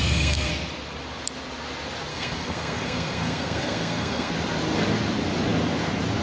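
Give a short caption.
The electric motor of a trailer's hydraulic dump pump runs steadily with a whine while raising the dump box.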